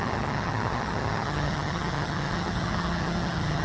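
Steady rushing of water from an outflow pipe spraying into the pond. A low hum joins about one and a half seconds in.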